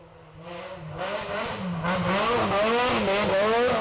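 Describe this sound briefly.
Rally cars passing at speed on a tarmac stage, engines revving high and dropping back at each gear change. The engine note swells and fades several times as the cars go by.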